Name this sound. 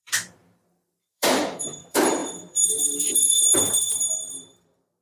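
bell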